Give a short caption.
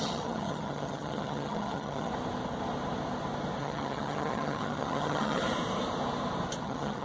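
Semi truck's diesel engine idling steadily while the truck stands at a light, heard from inside the cab.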